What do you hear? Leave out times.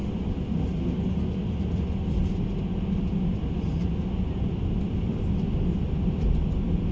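Cabin noise aboard a moving KamAZ-6282 battery-electric bus: a steady low rumble of tyres and road.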